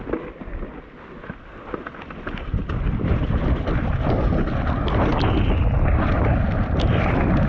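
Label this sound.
mountain bike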